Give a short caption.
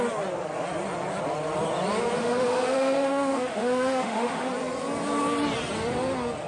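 Several radio-controlled short-course racing trucks running around the track, their motors revving up and down with the throttle so that the overlapping whines keep rising and falling in pitch.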